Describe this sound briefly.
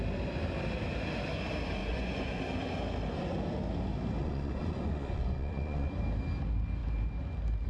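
MiG-15 UTI's centrifugal-flow turbojet engine running on the ground: a loud, steady rumble with a thin high whine on top.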